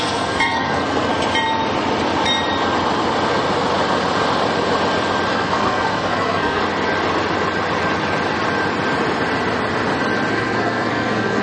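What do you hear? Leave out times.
CSX freight train with GE diesel locomotives passing close by at restricted speed, its engines running and wheels rolling on the rails.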